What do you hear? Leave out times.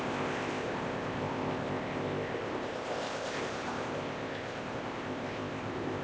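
Steady rush of water along the hull of a large container ship passing close by.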